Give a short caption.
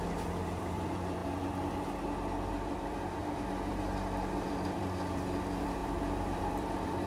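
Wheat thresher running steadily while wheat is fed into it.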